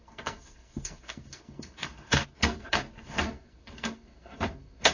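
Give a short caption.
A motherboard being set down into a PC case and pushed into place against the rear I/O opening.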